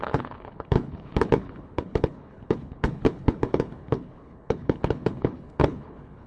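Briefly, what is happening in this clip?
A fireworks salvo.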